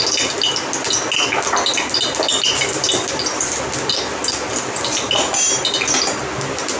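Hot mustard oil in an aluminium kadhai on a low gas flame, giving off light, irregular crackles and pops. One brief louder noise comes about five and a half seconds in.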